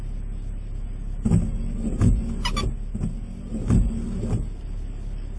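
Several loud knocks and thuds close to the microphone over a steady low hum, with a quick run of small rattling clicks in the middle.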